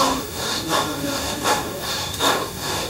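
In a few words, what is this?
breathing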